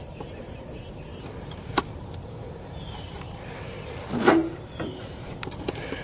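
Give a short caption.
Sheet-metal RV power pedestal being handled and its front cover taken off.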